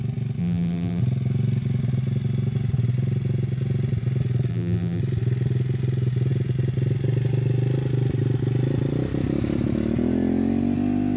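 The 170cc four-stroke single-cylinder engine of a Welsh Pit Bike idling steadily after a cold start. About nine and a half seconds in it is given a brief rev, with the pitch rising and falling back to idle.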